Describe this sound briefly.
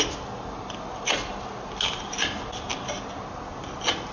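Steel hand scriber scratching layout lines into Dykem-blued metal along a clamped 3D-printed template.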